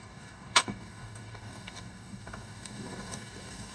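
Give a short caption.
Metal ladle and wooden spoon stirring thick semolina halwa in a large metal pot, with scattered clinks and knocks against the pot.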